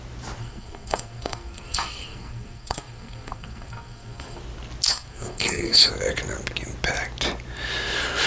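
Small mouth and breath noises close to a desk microphone over a low steady electrical hum, with a single sharp click about five seconds in, as of a computer mouse button.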